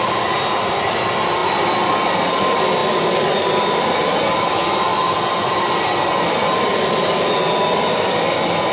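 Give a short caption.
Kirby Legend II upright vacuum cleaner running steadily with a constant whine while it is pushed back and forth over a carpet mat, deep-cleaning carpet-powder residue out of the pile.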